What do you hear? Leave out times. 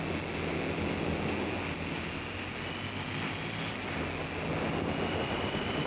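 BMW R1250GS Adventure's boxer-twin engine running at low road speed.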